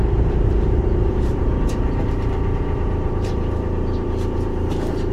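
Small engine idling steadily, with a few faint light ticks.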